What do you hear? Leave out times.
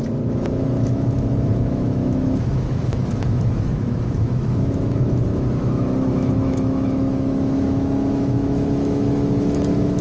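Golf 7 GTD's two-litre turbodiesel four-cylinder heard from inside the cabin under hard acceleration. Its pitch climbs steadily and falls back several times as the car shifts or eases off, over a constant rumble of tyre and road noise.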